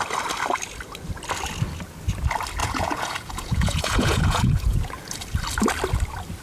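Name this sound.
fish splashing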